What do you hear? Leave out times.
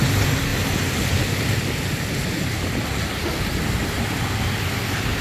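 Steady rush of rain and wind on the microphone over a low rumble that slowly fades.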